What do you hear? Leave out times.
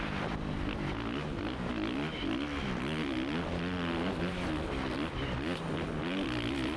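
Onboard sound of a Suzuki RM-Z450 four-stroke motocross engine racing on a dirt track, its revs rising and falling constantly through gears and corners, with wind rushing over the camera.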